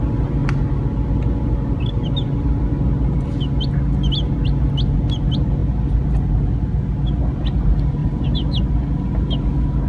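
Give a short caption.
Baby chicks peeping: short, high peeps scattered throughout, some in quick runs of two or three. A steady low hum runs underneath.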